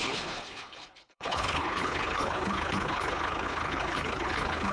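Tractor engine idling steadily with an even knocking beat. It starts after a brief silent break about one and a half seconds in, following a noise that fades out.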